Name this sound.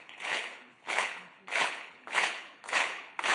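crowd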